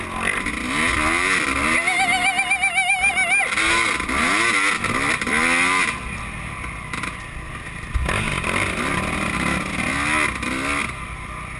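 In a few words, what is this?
dirt bike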